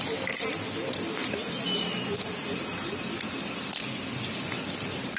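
Boiled eggshell being peeled by hand, giving a handful of sharp little cracks and clicks, the loudest about three and a half seconds in, over a steady high insect buzz.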